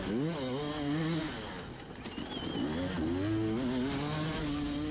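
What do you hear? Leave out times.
Two-stroke hard enduro motorcycle engine revving up and down in short bursts of throttle, its pitch rising and falling repeatedly.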